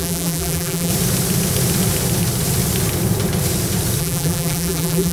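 Paddy threshing machine running steadily, its spinning drum stripping grain from rice bundles held against it, with a constant hum and a fine rattle of grain and straw.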